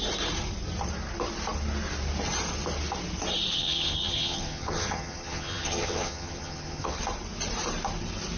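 Wooden spatula stirring and scraping a thick semolina, sugar and pineapple mixture in a steel pan, with irregular soft knocks and scrapes against the metal.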